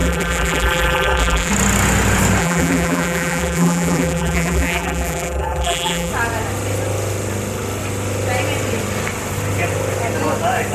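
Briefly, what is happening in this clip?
Electric motor of a semi-automatic hydraulic paper plate making machine running with a steady low hum.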